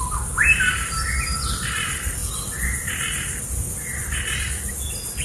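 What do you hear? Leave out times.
Several birds calling and chirping, many short repeated calls overlapping.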